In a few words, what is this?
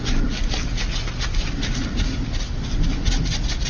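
paper rustling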